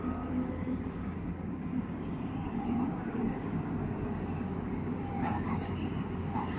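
Tata Hitachi EX210LC excavator's diesel engine running steadily under load in power mode as it swings a loaded bucket over to a dump truck. Two sharp knocks, a second apart near the end, as the bucket dumps its earth into the truck's steel body.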